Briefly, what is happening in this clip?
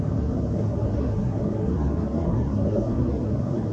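Steady drone of a semi-truck cruising at highway speed, heard from inside the cab: engine and tyre rumble with a faint steady whine.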